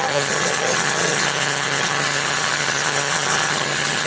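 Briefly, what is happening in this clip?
Off-road race vehicle engines running steadily as they work through a mud track, with people's voices in the background.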